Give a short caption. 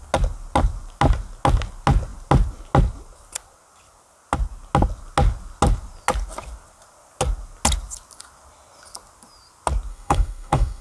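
Wood chisel struck with a wooden mallet, chopping out a notch in a pole.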